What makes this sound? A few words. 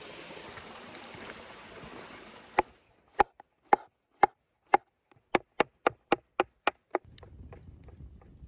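running water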